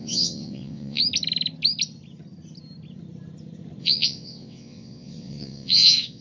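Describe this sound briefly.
Female prenjak calling.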